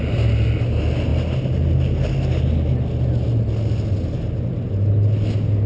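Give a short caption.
Low steady rumble of handling and wind noise on a body-worn GoPro Hero 2 as the wearer walks, with a few faint knocks.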